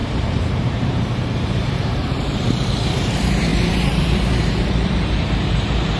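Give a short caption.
Road traffic passing on a bridge roadway: a steady low rumble of passing vehicles.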